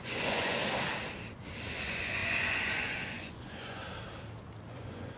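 A person breathing slowly and audibly close to the microphone during a held yoga pose: two long breaths of about one and two seconds, then a fainter one.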